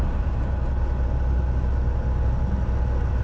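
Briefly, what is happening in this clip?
Steady in-cab drone of a Volvo semi-truck cruising at highway speed: deep diesel engine rumble mixed with tyre and road noise, with a faint steady whine over it.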